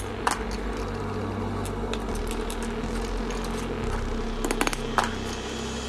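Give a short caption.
A few sharp metallic clicks and taps from a steel punch and small stainless lifeline toggles being handled at a bench vise, over a steady low hum.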